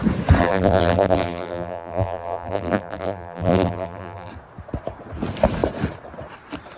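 Footsteps crunching through deep snow, a slow uneven step about once a second, busier in the first second or so.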